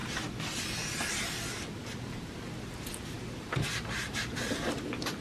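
Hands and a baby wipe rubbing over glued paper, pressing a file-folder pocket flat, with a soft rustling swish. About three and a half seconds in there is a single sharp knock, then a few light taps.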